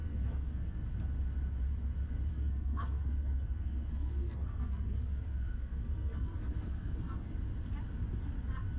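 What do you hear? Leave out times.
Shinkansen bullet train running at speed, heard inside the passenger cabin.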